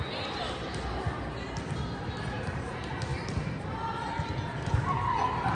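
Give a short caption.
Indistinct voices of players and spectators in a large gym, with frequent dull thuds of balls bouncing and being hit.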